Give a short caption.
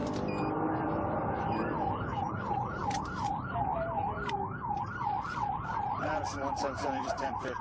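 Police siren in a fast yelp.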